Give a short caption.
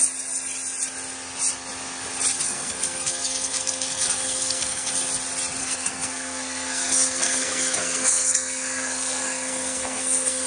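Kapicon KP 40 pressure washer running with a steady motor hum while its water jet hisses against the tractor's wheel, linkage and gravel.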